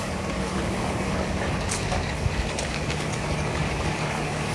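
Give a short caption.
Medium-duty tow truck's engine running steadily at low speed while it pulls a forklift hooked up by its rear, with scattered clicks and knocks over the top.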